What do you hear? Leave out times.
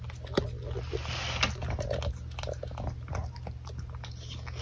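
Domestic cat licking a lickable paste treat (Churu) from a small saucer: faint, quick wet licking clicks, with a couple of slightly louder ticks.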